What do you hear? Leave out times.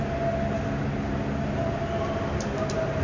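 Steady mechanical hum of an airport terminal hall.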